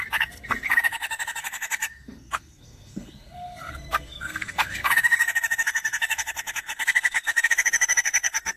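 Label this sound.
laughingthrush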